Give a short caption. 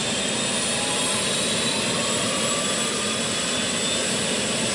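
Eurocopter EC135 rescue helicopter starting up: a turbine whine rises steadily in pitch as the engines and rotor spool up, and the whole sound grows steadily louder.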